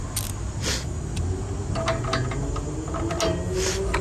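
A few scattered metallic clicks and taps from a ratchet on an O2-sensor socket, worked on the upstream air-fuel ratio sensor to loosen it.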